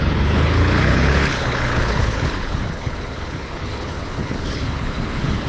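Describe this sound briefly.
Motorcycle engine running while the bike rides slowly at low speed.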